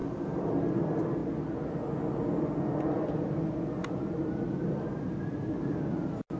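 A loud, steady engine drone, with a faint higher tone that slowly rises and then falls in pitch over it; the sound cuts out for an instant near the end.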